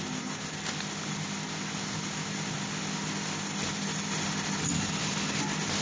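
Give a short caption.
Automatic floor wiper making machine running: a steady motor hum with a few brief clicks and knocks from its mechanism.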